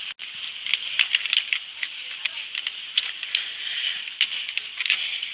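Scattered light clicks and taps of plastic felt-tip markers being handled and picked up from a row, irregular and of uneven loudness, over a faint steady hiss.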